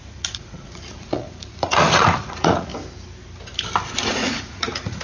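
Clicks and knocks of a radio's cabinet and its bare circuit board being handled and shifted on a wooden workbench, the loudest knocks about one and a half seconds in, followed by a brief rubbing.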